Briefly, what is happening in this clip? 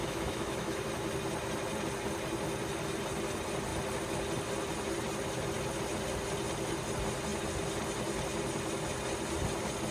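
Manual metal lathe running steadily with a constant hum, turning a Duramax LB7 piston in its four-jaw chuck while the cutting tool works at the piston's face.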